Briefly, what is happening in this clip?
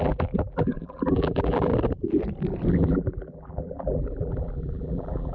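Water splashing and rushing over an action camera as a kitesurfer water-starts.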